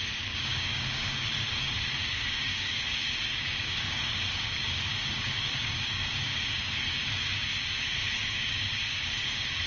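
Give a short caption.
Yamaha GP1200R personal watercraft's two-stroke three-cylinder engine running steadily while under way.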